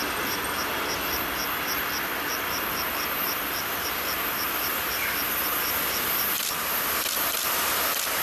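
Fading rumble of a passenger train pulling away into the distance, under a steady rhythm of short high insect chirps, about three a second. Near the end a few sharp clicks come in.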